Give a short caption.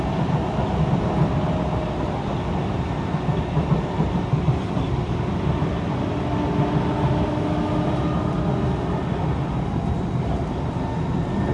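Kawasaki C151 metro train heard from inside the carriage while running between stations: a steady rumble of wheels on rail with faint drifting motor tones.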